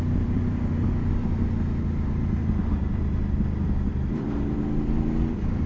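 Motorcycle engine running at a steady note. About four seconds in, a second vehicle's engine sounds for about a second, then fades.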